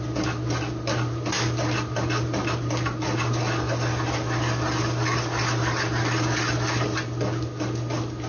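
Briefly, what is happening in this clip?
Wooden spatula stirring and scraping a thick butter-and-sugar candy mixture around a stainless steel skillet, a quick run of faint strokes.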